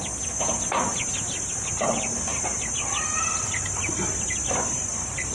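Birds chirping: many short, quick falling chirps scattered through, over a steady high insect drone, with a single knock about a second in.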